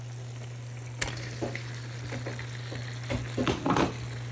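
Shrimp and eggplant sizzling in a frying pan as they are stirred together. A utensil knocks and scrapes against the pan a few times, most busily a little after three seconds in.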